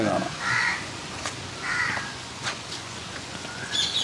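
Two short, faint bird calls about a second and a half apart, after a man's voice trails off at the start.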